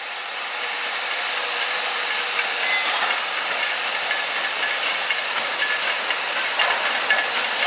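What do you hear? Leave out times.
Steam locomotives hissing steam steadily.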